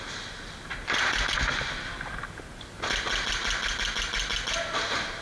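Airsoft pistol firing rapid shots: a quick string of about six sharp cracks, then after a short pause a longer string of a dozen or so at roughly eight a second.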